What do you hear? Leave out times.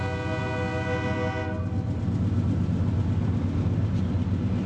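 Diesel locomotive air horn from the Union Pacific lead unit sounding three blasts.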